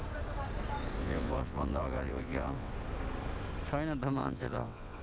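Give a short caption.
Motorcycle engine running with road and wind noise while riding through traffic, a steady low rumble.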